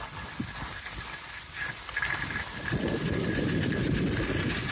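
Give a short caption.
Skiing downhill on packed, groomed snow at night.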